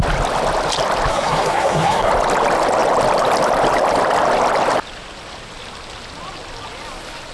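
Floodwater welling up from under a flooded gravel lot around a fence post, bubbling and gurgling steadily and growing louder; the speaker takes it for a burst pipe underground. A single thump just after the start; about five seconds in the sound cuts off abruptly, leaving only faint outdoor noise.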